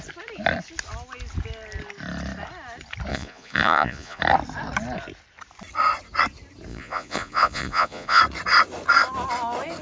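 Pigs grunting as they eat leaves held out to them through a wire fence. A person laughs in quick bursts over the last few seconds.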